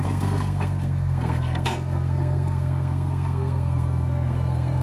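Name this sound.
bulldozer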